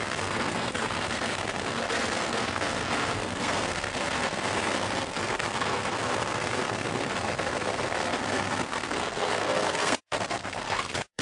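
Spec Miata's four-cylinder engine running steadily at high revs, flat out at about 120 mph, with heavy wind and road noise inside the car. About ten seconds in, as the car makes contact with another, the sound cuts out twice for a split second.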